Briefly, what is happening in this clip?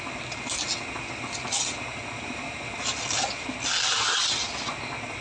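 An outer leaf being cut and peeled off a head of cabbage with a knife: soft crackling and a few light clicks.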